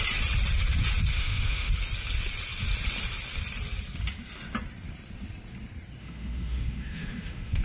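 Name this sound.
pouring water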